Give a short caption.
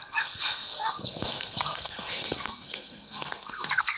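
Young domestic turkeys calling softly with many short, repeated chirping peeps, over a scatter of quick sharp clicks.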